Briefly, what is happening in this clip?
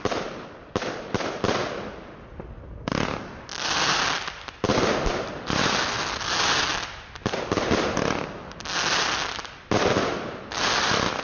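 Consumer firework battery going off.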